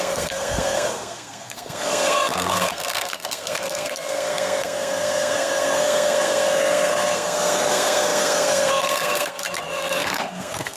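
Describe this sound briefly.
Ryobi electric hydraulic log splitter working, its motor humming steadily as the ram forces logs onto the wedge, with the wood cracking and splitting in repeated sharp snaps.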